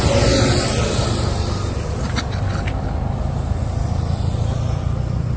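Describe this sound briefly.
Road traffic: a steady low rumble.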